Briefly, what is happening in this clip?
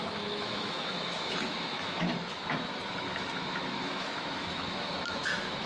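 Scattered clinks and knocks of kitchen utensils over a steady background hiss.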